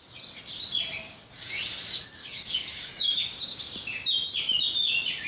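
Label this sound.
bird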